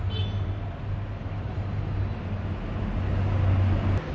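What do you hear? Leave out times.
Town traffic.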